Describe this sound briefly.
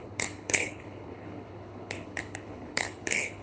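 LDY Orion balisong (butterfly knife) being flipped: the metal handles and blade clack and click against each other and rattle on their pivot bushings and washers. The clicks come in irregular runs.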